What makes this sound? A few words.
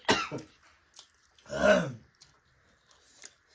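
cough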